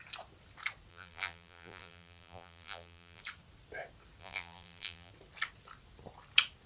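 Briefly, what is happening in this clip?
Close-miked eating of jjapaghetti noodles.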